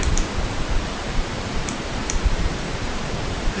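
A few faint computer mouse clicks, two just after the start and two about two seconds in, over a steady background hiss.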